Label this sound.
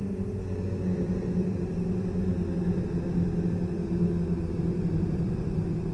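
drone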